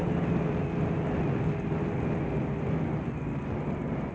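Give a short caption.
Snowmobile engine running at a steady cruising speed.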